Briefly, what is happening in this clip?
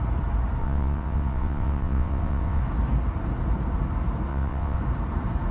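Steady low rumble of a car being driven: tyre and engine noise with no distinct events.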